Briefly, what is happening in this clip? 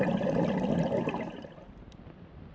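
Scuba diver breathing through a regulator underwater.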